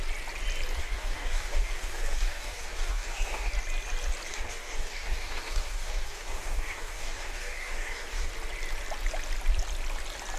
Soundscapes > Nature
Bach-im-Schwarzwald
Kleiner Bachlauf mitten im Schwarzwald in der Nähe von Kandern Small stream in the middle of the Black Forest near Kandern
Bach, Schwarzwald, Voegel